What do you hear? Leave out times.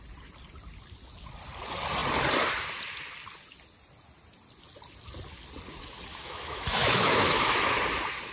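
Sea waves washing onto the shore.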